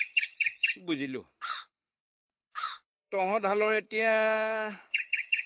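A small bird chirping in quick, short repeated notes, about six a second, at the start and again near the end. In between come two long, drawn-out calls, steady in pitch and louder than the chirps.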